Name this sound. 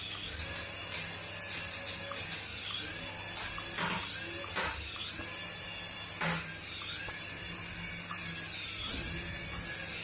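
RC helicopter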